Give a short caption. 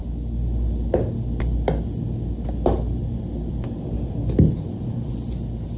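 Groceries being unpacked from a reusable shopping bag: the bag and plastic packaging rustle and crinkle, with light knocks as jars and packages are set down on the counter.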